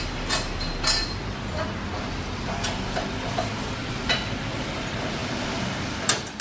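Steel scaffolding tubes and fittings clinking as they are handled: about five sharp metallic clinks over a steady background noise, which cuts off abruptly near the end.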